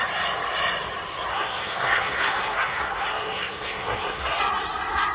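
Kingtech K210 microturbine of a Skymaster MiG-29 radio-controlled jet in flight: a steady jet rush with a faint whine that drifts in pitch as the model passes.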